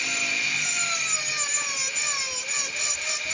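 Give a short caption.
Foredom flexible-shaft rotary tool grinding wood with a carving burr, shaping a wooden fish carving. Its steady high whine dips and wavers as the cutter bites.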